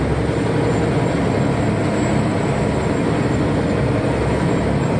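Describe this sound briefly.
Canal express boat's diesel engine running loud and steady under way, with water and wind noise.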